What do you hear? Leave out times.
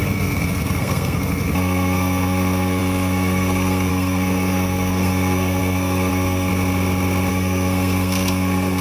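Motorcycle engine running at a steady cruising speed, heard from the rider's seat, with an even, unchanging engine note.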